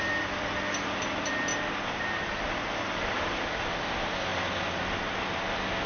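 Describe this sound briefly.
Heavy diesel construction machinery running steadily.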